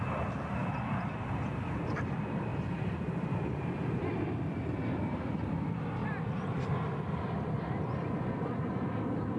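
Airplane engine noise from a passing aircraft: a loud, steady rumble with a faint high whine that slowly falls in pitch.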